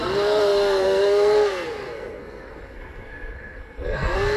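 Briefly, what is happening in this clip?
A small engine revving in bursts, rising and falling in pitch.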